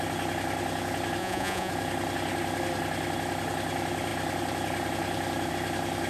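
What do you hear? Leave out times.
Massey Ferguson GC1723E tractor's three-cylinder diesel engine idling steadily.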